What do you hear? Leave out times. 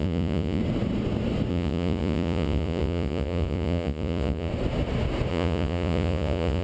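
Sport bike engine running at steady riding revs under a dense rush of wind noise.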